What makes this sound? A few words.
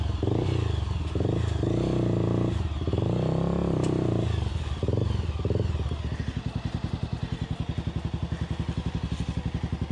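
motorcycle engine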